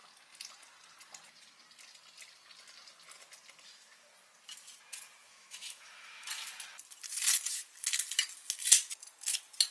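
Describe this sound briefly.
Crisp bursts of small clicks and clatter as fried toppings are set onto a ceramic plate of curry rice.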